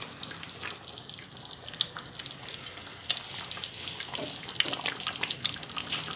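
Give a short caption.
Chicken curry gravy simmering in a steel wok, with small pops and a metal ladle stirring and scraping against the pan.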